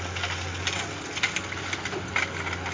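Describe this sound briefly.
Komatsu crawler excavator's diesel engine running steadily while its bucket dumps rock and gravel into a dump truck's steel bed, the stones clattering and crunching down several times. Late on, three short high beeps in quick succession.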